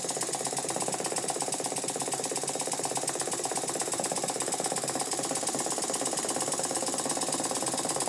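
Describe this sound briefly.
Antique brass single-cylinder horizontal model steam engine running steadily on compressed air, with a rapid, even clatter. The rattle comes from its badly worn, loose-fitting moving parts, such as a big end with a lot of play.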